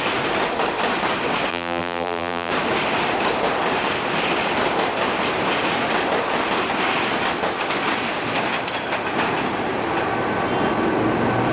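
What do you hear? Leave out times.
R62A subway train pulling out of the station and running past at speed, its wheels clattering over the rail joints.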